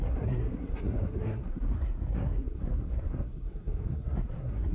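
Loud wind buffeting the microphone in uneven gusts.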